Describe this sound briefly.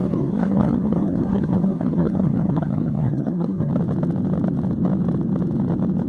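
Boeing 737 jet engines heard from inside the cabin during takeoff: a loud, steady low roar through the takeoff roll and liftoff.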